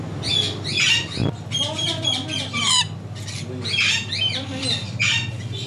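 Caged parrots calling: a run of short, shrill squawks and chirps, several each second, with one sharp knock about one and a half seconds in.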